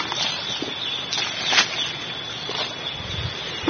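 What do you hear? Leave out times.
Outdoor ambience: a steady high-pitched insect drone, with scattered light rustles and crackles of movement over damp leaf litter.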